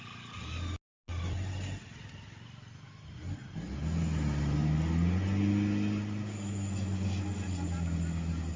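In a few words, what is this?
truck engine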